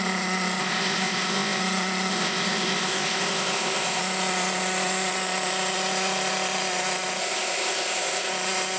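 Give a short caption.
HPI Trophy Truggy's 4.6 cc nitro glow engine running steadily at a constant high-pitched buzz with the truck standing still. The brand-new engine is being run in.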